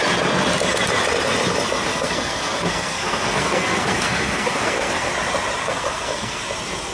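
Battery-powered ride-on toy car driving away over grass, its motor and plastic wheels making a rough rolling noise with small clicks and rattles that fades as it moves off.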